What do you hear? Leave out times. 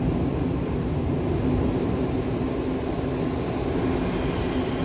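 Metro de Quito CAF-built metro train running through an underground station: the electric traction motors whine, rising in pitch as the train gathers speed, over a steady rumble of wheels on rails.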